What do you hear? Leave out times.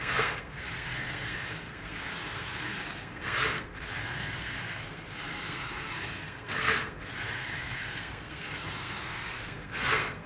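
LEGO SPIKE Prime motors and plastic Technic gears whirring in short repeated runs with brief pauses between them, as the machine works through its drawing cycle.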